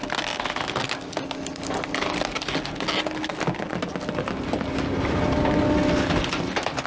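Wooden furniture frames cracking and splintering as a rear-loader garbage truck's packer crushes a couch in the hopper, with many snaps in quick succession over the truck's steady hum.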